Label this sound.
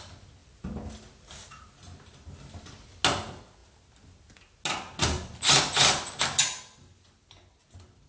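socket wrench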